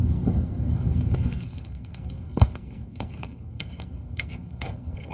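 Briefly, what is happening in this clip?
Ridged plastic screw cap being twisted off a plastic bottle of Angelus Matte Finisher: a run of small separate clicks and ticks from the cap and threads.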